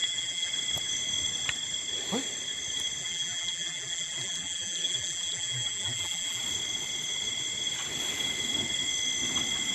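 Chorus of night insects trilling steadily at several high pitches at once, with a faint click about one and a half seconds in.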